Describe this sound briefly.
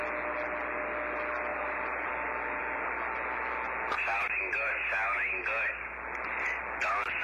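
CB radio receiver on channel 38 lower sideband: steady static hiss limited to the voice band, with a few faint steady whistles.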